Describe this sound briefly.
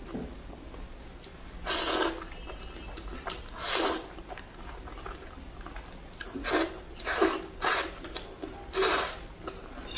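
A person slurping and chewing thick spicy instant noodles.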